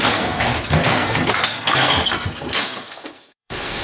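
A loud crash with shattering, like breaking glass, going on for about three seconds. After a brief silence it gives way near the end to a steady hiss of TV static.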